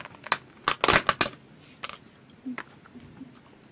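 Close-up crunching and crackling from eating pickled chicken radish out of a small plastic cup with chopsticks. A cluster of loud, crisp bursts comes about a second in, followed by a few lighter clicks.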